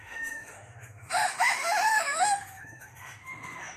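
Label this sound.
rooster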